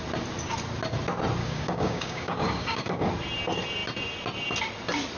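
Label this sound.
knife chopping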